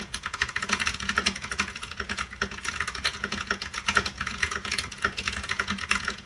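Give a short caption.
Fast touch-typing on a Ractous RTK63B compact mechanical keyboard with red switches: a rapid, continuous patter of quiet keystrokes.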